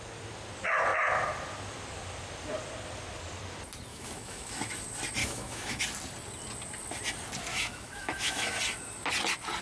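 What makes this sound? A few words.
dog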